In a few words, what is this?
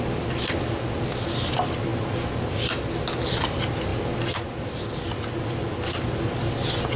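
playing cards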